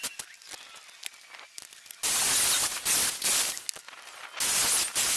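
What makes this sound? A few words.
circular saw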